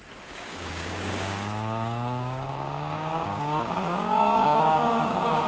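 Low drawn-out chanting: one deep tone enters about half a second in and slowly rises in pitch, then swells into a fuller, louder chord about halfway through, over the hiss of surf.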